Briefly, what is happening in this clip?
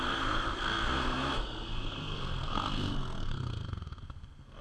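A motor vehicle's engine running, its pitch rising and falling again and again as the revs change.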